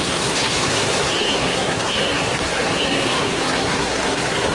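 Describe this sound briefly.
A steady rushing noise, like running water, with faint short high chirps scattered through it.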